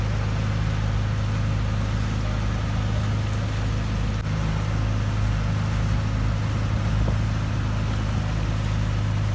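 Outrigger boat's engine running steadily while under way, a loud unchanging low drone, with a rushing hiss of wind and water over it.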